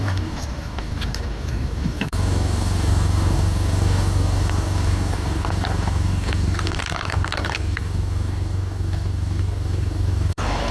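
A car's engine runs with a steady low hum as its tyre rolls slowly over plastic toys, giving crunching, crackling and snapping. First small plastic toy cars are crushed. Then a silicone pop-it fidget toy gives a dense burst of snaps about seven seconds in, and near the end a slime tub is squashed with more crackles.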